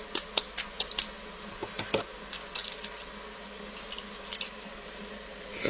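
Shell of a boiled fertilized egg (huozhuzi) being cracked and picked off by fingers: a run of small sharp crackling clicks, thicker about one and a half seconds in. Near the end, a louder sucking sound as the opened egg is put to the mouth.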